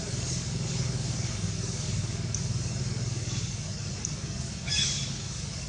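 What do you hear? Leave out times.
A steady low rumble, like a motor running.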